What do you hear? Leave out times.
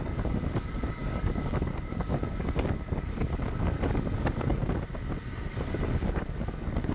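Royal Enfield Interceptor 650 parallel-twin running at a steady cruise, heard under heavy wind noise on the microphone.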